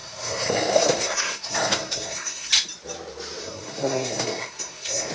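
A husky growling and whining in play as it goes for a toy, in bouts of a second or so, with a sharp knock about halfway through.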